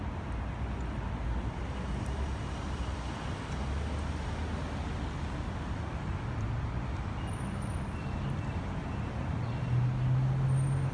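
Street traffic: a steady hum of road vehicles, with a low engine drone growing louder about nine and a half seconds in.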